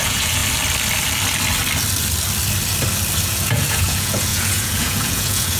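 Tap water running steadily onto a block of instant noodles in a stainless steel colander in a sink. A single knock comes about two-thirds of the way in, with a fainter one just after.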